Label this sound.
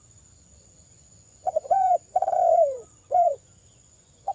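dove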